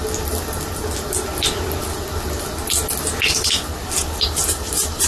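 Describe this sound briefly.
Water from a tap running into a ceramic bathroom basin, with many irregular splashes and drips as a small rubber stamp is rinsed and scrubbed under the stream.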